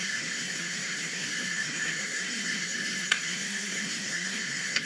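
Steady rushing hiss of compressed air pouring into a hyperbaric chamber as it is pressurised, with a few small clicks. The divers are equalising their ears against the rising pressure.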